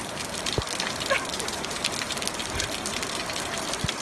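Fast-flowing floodwater rushing steadily through woodland during heavy rain, with many small raindrop ticks over the water's rush.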